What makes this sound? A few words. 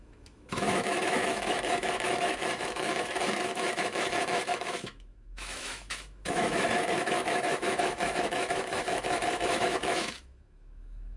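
kitchen appliance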